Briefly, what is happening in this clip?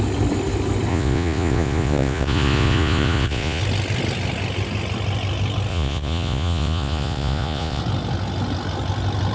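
Car engines idling, a steady low running note with a haze of exhaust noise.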